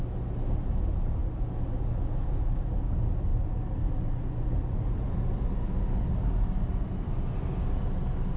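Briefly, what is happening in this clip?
Cab interior of a semi-truck cruising at highway speed: a steady low rumble of engine and road noise, with a few faint clicks.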